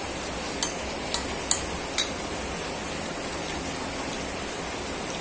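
Metal spoon and fork clinking against a ceramic bowl while scooping noodles: four sharp clinks in quick succession about half a second in, then a fainter one, over a steady background hiss.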